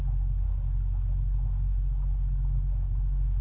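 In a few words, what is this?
boat engine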